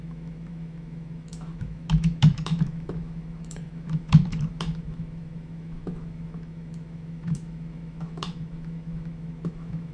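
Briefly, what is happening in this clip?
Scattered computer keyboard keystrokes and mouse clicks, in small clusters, over a steady faint low hum.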